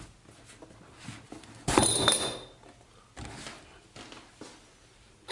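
Cardboard shipping box being handled and shifted on a table: two brief scraping, knocking bursts, one about two seconds in and one near the end, with faint handling rustle between.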